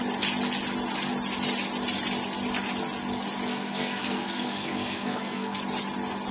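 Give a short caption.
Electric water pump running with a steady hum, while water from a garden hose sprays and splashes onto a motorcycle.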